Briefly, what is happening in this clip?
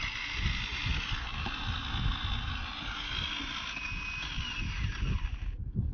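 Wind buffeting the microphone, with a string of clicks and clacks as a battery is clipped onto a Nemo cordless underwater hull cleaner and a brush head is snapped onto its hex chuck.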